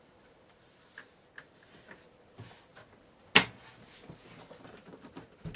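Light clicks and taps from a steel PC case being handled, with one sharp knock about three seconds in.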